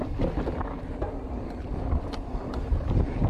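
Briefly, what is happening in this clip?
Commencal hardtail mountain bike descending a rough dirt trail: tyres rolling over dirt and the bike rattling and clattering over bumps, heard from a handlebar-mounted camera, under a steady low rumble of wind on the microphone.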